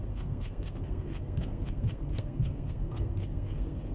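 Pink nail buffer block rubbed quickly back and forth over polygel-coated fingernails, a faint, even scratching of about four to five strokes a second, buffing down the old polygel layer.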